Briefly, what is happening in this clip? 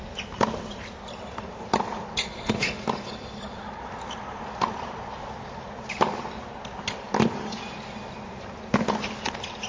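Tennis rally on a hard court.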